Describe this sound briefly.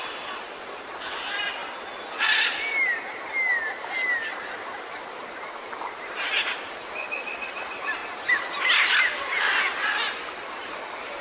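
Several different small birds calling and singing over one another: scattered chirps, a few quick buzzy trills and short slurred whistled notes.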